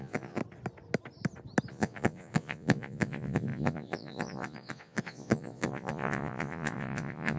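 A football being juggled, kicked up repeatedly off the foot: a steady run of hollow ball thumps, about three touches a second.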